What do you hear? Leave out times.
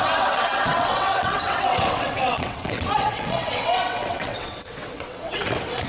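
A basketball bouncing and thudding on a hardwood court during play, with players' voices calling out throughout, all echoing in a large sports hall.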